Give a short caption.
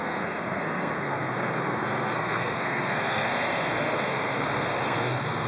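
Steady rushing splash and spray noise of cars driving through deep street floodwater.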